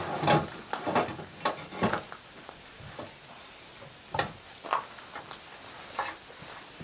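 Irregular clicks and knocks of metal clamp hardware on a sawmill track being worked by hand, a quick run of them in the first two seconds, then a few scattered single knocks.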